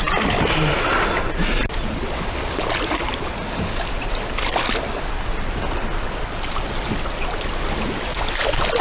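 A hooked fish splashing and thrashing at the water's surface beside a small boat, with water sloshing; the splashing is loudest near the end as it comes to the landing net.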